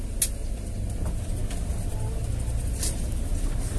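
Steady low rumble of a bus's engine and running gear heard from inside the cabin as it rolls along, with a couple of light clicks, about half a second in and again near three seconds.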